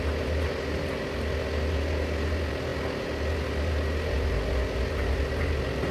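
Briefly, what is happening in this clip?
A motor running steadily: a constant low hum with a faint steady whine above it.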